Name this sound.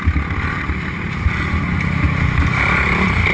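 dirt bike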